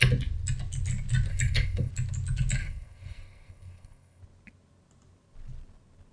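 Typing on a computer keyboard: a quick run of keystrokes lasting about two and a half seconds, then a lone click a few seconds later.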